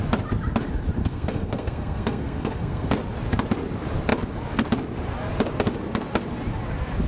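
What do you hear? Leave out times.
Aerial firework shells bursting in quick succession.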